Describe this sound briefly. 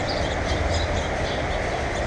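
Steady outdoor background rumble.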